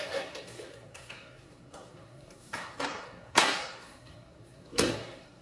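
Kitchen items and cabinetry knocking and clicking as a countertop is cleared and things are put away in lower cabinets: a string of separate knocks about a second apart, the loudest a thump near the end like a cabinet door shutting.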